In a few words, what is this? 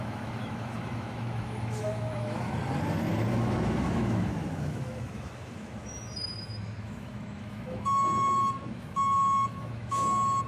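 garbage truck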